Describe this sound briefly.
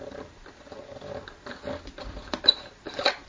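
Hands handling the plastic housing of a disassembled Creative D100 Bluetooth speaker: scattered small clicks, taps and rubbing.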